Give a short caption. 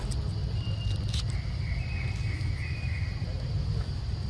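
Forest ambience: a steady, high insect drone.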